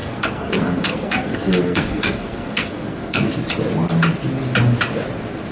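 Dry-erase marker writing on a whiteboard: a quick, uneven run of sharp taps, about two or three a second, as each stroke of an equation is put down.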